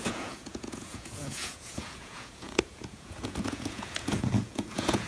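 Scissors cutting the sealed edge of a cardboard Lego box: faint snips and rustles of cardboard, with one sharp click about two and a half seconds in and a busier patch of taps and scraping near the end.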